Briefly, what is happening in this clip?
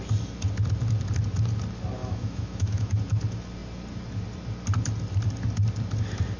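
Typing on a laptop keyboard.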